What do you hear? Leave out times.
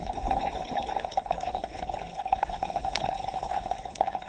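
Underwater sound heard through a camera's waterproof housing: a steady, muffled rush of water with scattered crackling clicks.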